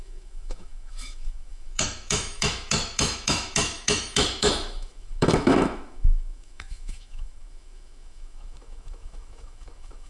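A steel chisel wedged in a throttle-cable end fitting held in a bench vise is struck in a quick run of about a dozen sharp metal-on-metal taps, about four a second, each ringing briefly, then a single louder, longer clatter. The work is meant to spread open the anodized cable end, which is too tight to fit the pedal.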